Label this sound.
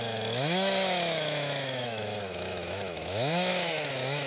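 chainsaw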